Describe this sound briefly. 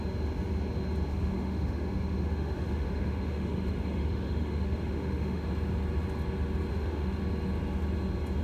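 Airliner cabin noise during taxi: the jet engines at low taxi power give a steady hum and low rumble, with a thin high whine held throughout.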